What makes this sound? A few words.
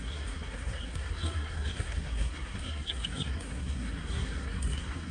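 chick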